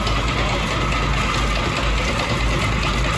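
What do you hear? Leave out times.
A motor or engine running steadily with a low rumble, without changing pace.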